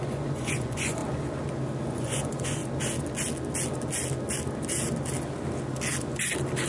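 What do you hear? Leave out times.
Feather double-edge safety razor scraping through lather and stubble.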